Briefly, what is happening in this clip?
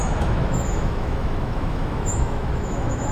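Street traffic and wind rushing over the microphone of a moving e-bike: a steady rush with a low rumble.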